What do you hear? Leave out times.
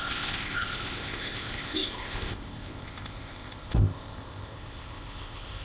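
Road traffic going by on a wet road: cars and motorbikes passing.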